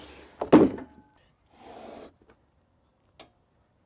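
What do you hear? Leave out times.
Heavy, freshly sawn red oak slab dragged and flopped down onto a stack of wooden slabs.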